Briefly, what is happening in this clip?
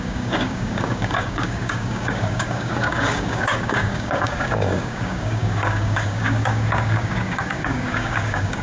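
Stiff printed card puzzle pieces being handled and pushed into slots, giving light, scattered clicks and scrapes over a steady low hum.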